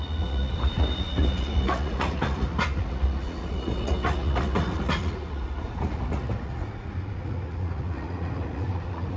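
Hiroshima Electric Railway Green Mover LEX low-floor tram passing on street track. Its wheels squeal with a high tone at first. About one and a half seconds in comes a run of sharp clacks as the wheels cross the rail joints and points of the track junction, over a low rumble that carries on as the tram moves away.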